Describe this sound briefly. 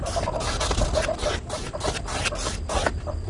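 Sandpaper rubbed by hand in quick back-and-forth strokes over a knife's zelkova-wood handle scales, a dry scratchy rasp broken by a few short pauses.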